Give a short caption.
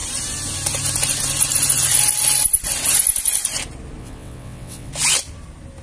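Stock Kamolee 10 mm brushless cordless drill boring into steel with a 10 mm bit, running under load. The cutting noise comes in loud bursts.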